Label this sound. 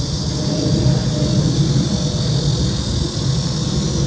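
wind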